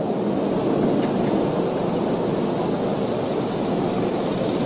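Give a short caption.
Steady outdoor background noise, an even wind-like hiss with no distinct events.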